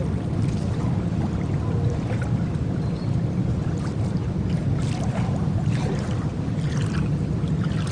cologne, rhine side, on a swimming dockstation
on a swimming dock for ships - the rhine and the metall construction
social ambiences/ listen to the people - in & outdoor nearfield recordings